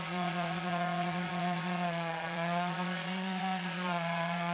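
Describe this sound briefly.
Stihl MS 661 C two-stroke chainsaw running at high revs while cutting through logs. Its engine pitch sags several times as the chain bites into the wood and climbs back between cuts.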